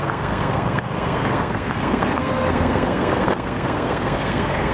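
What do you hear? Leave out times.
Road traffic: cars driving on a wet road, a steady wash of noise.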